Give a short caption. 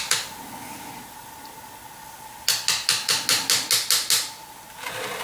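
Small engraving hammer tapping a hand graver (chisel) as it cuts a scroll into a metal plate.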